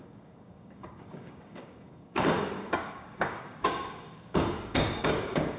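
A plastic rear cab trim panel in a pickup cab being slapped and pressed into place by hand. About two and a half seconds in, a run of about nine sharp knocks begins, each dying away quickly, after a faint quiet start.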